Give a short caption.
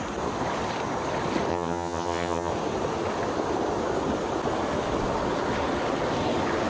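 Shallow rocky stream rushing and splashing over boulders, a steady water rush throughout.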